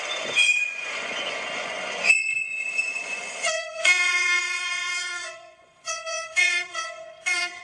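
Model locomotive's sound decoder: running noise with a high squealing tone, then the horn sounding one long blast followed by three short ones.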